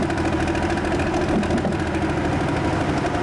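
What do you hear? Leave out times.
Pro Stock pulling tractor's diesel engine running steadily at a low, idle-like speed.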